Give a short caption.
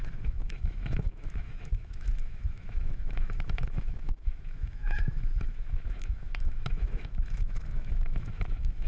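Wind rumbling on the camera microphone during a fast downhill mountain-bike descent, with the tyres running over dry dirt and the Cannondale Claymore full-suspension bike rattling and knocking over bumps throughout.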